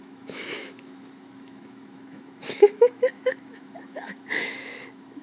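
Part-Siamese cat licking yogurt from inside a plastic yogurt tub: a run of quick, wet clicks about two and a half seconds in, with soft breathy puffs before and after. A steady low hum sits underneath.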